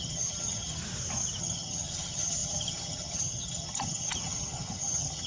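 Insects chirping in a steady pulsing rhythm over a low, even rumble, with two sharp clicks about four seconds in.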